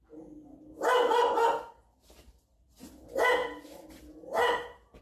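A dog barking a few times, about a second apart.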